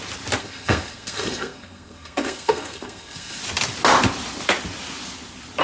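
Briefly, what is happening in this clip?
Kitchen handling noises: a run of separate knocks and clicks as items are put away and picked up.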